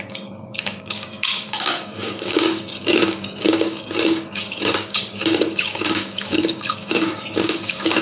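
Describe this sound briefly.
A thin plastic cup crackling and crinkling as fingers peel it off a block of frozen blue ice, with many small irregular clicks and scrapes of plastic against ice.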